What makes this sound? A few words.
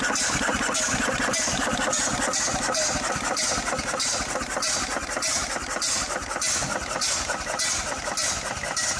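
stationary engine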